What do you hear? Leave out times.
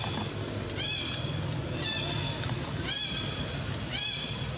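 Baby long-tailed macaque crying.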